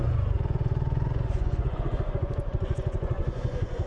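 Suzuki Gixxer's single-cylinder engine running at low revs as the motorcycle rolls slowly. The revs ease off about a second in, settling into a steady, even exhaust beat.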